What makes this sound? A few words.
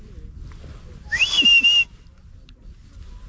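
whistle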